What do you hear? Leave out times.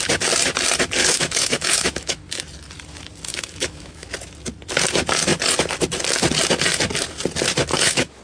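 Hands squeezing and pressing slime: close-up squishing with dense crackling and popping, in several separate stretches with short quieter breaks between them.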